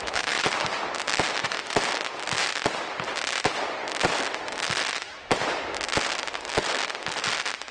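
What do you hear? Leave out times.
Lesli 'Böse Schwiegermutter' consumer firework battery (408 g net explosive mass) firing, a dense, continuous run of bangs and crackle.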